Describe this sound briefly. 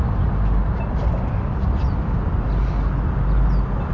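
City street traffic.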